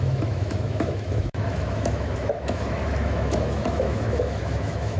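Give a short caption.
A large knife scraping scales off a fish and cutting it on a wooden chopping block, with a few sharp taps. Under it runs a steady low engine rumble.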